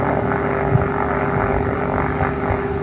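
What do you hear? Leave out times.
Kitfox IV floatplane's propeller engine running with a steady drone as the plane taxis across the water.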